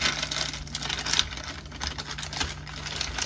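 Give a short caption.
Plastic bag crinkling and rustling in the hands, a dense run of small crackles, as cheese curds are pulled out of it and dropped into a blender jar.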